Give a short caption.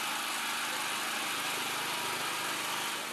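Small petrol engine mounted in a miniature-railway locomotive's frame, running steadily.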